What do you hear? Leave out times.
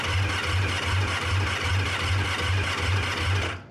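Honda VF1000's starter motor cranking the liquid-cooled V4 engine over with the kill switch off, so it turns with an even pulsing beat but does not fire.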